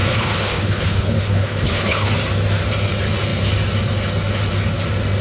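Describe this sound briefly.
Goat liver pieces frying in a spiced onion masala in a stainless steel kadai.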